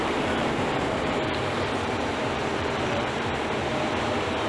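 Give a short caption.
Steady noisy din of a large indoor arena hall.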